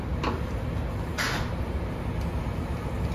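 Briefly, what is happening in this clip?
A few sharp clicks of a screwdriver working on a metal door lever handle as it is unscrewed.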